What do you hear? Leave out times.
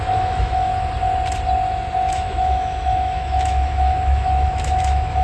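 A level-crossing alarm rings as one steady high tone, over the engine rumble of an approaching three-car Aizu Railway AT-series diesel railcar train.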